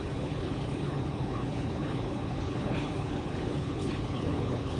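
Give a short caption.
Busy restaurant room sound: indistinct background chatter over a steady low hum.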